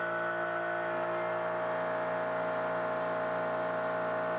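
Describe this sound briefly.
CNC mill spindle driving a 4-flute carbide end mill through Damascus steel in an adaptive clearing roughing pass: a steady whine made of several held tones.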